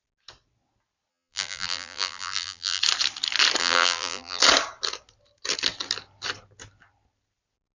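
Foil wrapper of a 2022 Panini Absolute football card pack being torn open and crinkled by hand, starting about one and a half seconds in, with one sharp crackle near the middle as the foil rips.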